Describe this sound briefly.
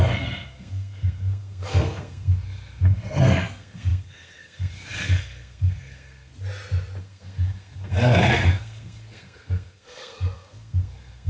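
A man breathing hard during a set of dumbbell reps.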